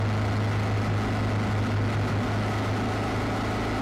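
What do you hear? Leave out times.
Motorcycle engine running steadily at cruising speed, with wind and road noise heavy on a camera mounted low by the front wheel. Loud and even, with no change in engine speed.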